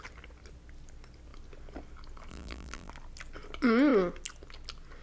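Close-miked chewing of soft boiled dumplings: faint wet mouth clicks and smacks. About three and a half seconds in comes one short, loud hummed "mmm" that wavers in pitch.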